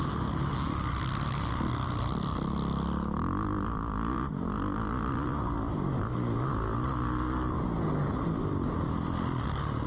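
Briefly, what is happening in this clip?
Several motocross bikes racing, their engines revving up and falling back over and over, the rising and falling engine notes overlapping one another.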